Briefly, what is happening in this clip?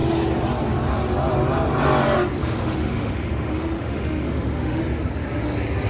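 Several dirt-track race cars' engines running hard around the oval, their pitch rising and falling through the turns.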